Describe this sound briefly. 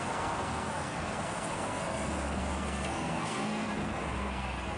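Street traffic: a city transit bus and cars passing close by, with engine noise and tyres on the road.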